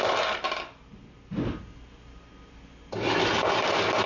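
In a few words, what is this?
coin dispenser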